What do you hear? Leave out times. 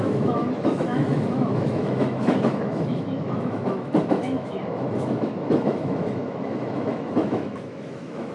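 Kintetsu 1031 series electric train running on rails with Hitachi GTO-VVVF traction, its wheels knocking over rail joints.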